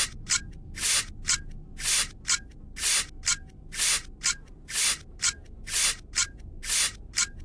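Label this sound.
hiss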